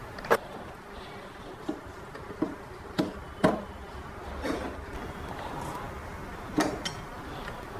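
Scattered light metallic clicks and taps as a spanner works the blade-fixing bolt of a wall chaser, tightening its stacked diamond blades. There are about seven clicks over several seconds, with gaps between them.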